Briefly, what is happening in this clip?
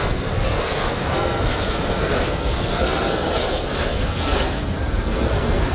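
Boeing 757 airliner on landing approach: its turbofan engines give a high whine over a steady low rumble.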